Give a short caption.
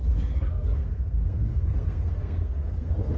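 Tram running along its track: a steady low rumble from the wheels on the rails.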